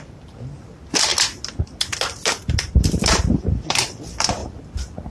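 Footsteps crunching over rubble and litter on a tunnel floor, a run of sharp, irregular crunches and clicks.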